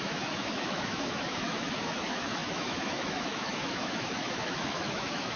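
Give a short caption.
Dettifoss waterfall: a steady, loud rush of a massive volume of water plunging into its gorge, an even unbroken noise with no change from start to end.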